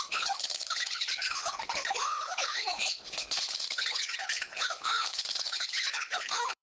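Baby laughing hard in rapid, breathy fits that come one on top of another, cutting off suddenly near the end.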